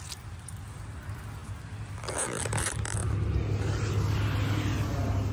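Dry branches and twigs scraping and crackling against clothing as someone pushes through brush, in a cluster of scrapes about halfway through, over a steady low rumble that grows louder in the second half.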